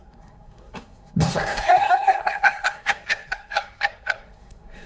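A man and a woman laughing hard together. The laughter breaks out about one and a half seconds in as a run of quick, pulsing laughs and dies away after about three seconds.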